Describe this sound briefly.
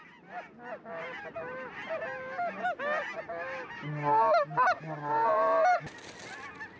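Canada geese honking: many overlapping calls from a flock overhead.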